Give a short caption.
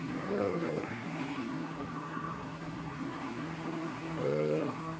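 A steady, even machine hum.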